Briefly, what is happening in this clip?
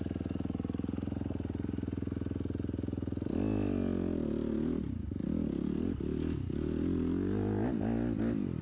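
Motorcycle engine running on the move, its pitch repeatedly climbing and falling as the throttle is opened and eased off through gear changes.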